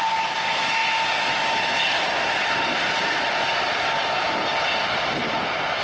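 An Airbus A320neo's CFM LEAP-1A turbofan engines running loud as the jet rolls down the runway, with a steady whine over the engine rush. The sound eases slowly as the aircraft draws away.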